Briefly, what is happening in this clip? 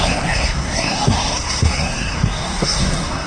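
Electric motor whine of a Reely Raptor 6S RC buggy, rising and falling in pitch with the throttle and ending in a longer rising sweep as it accelerates over the dirt. Under it, a steady low wind rumble on the microphone with scattered short thumps.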